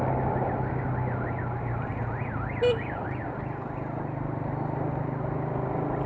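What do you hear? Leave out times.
A United US 125 motorcycle's single-cylinder 125 cc four-stroke engine running steadily while riding through city traffic, with road and wind noise.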